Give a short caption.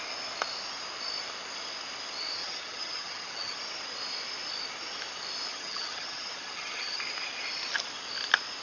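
Crickets chirping faintly, a high, even chirp repeating steadily.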